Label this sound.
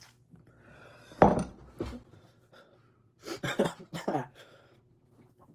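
spitting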